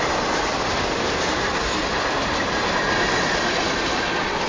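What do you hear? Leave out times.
Norfolk Southern freight train sounding its horn for a grade crossing.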